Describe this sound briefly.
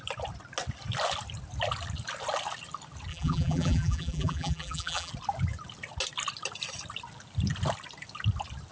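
Water lapping and dripping against the floating fish cage's frame in small uneven washes, with a few sharp clicks.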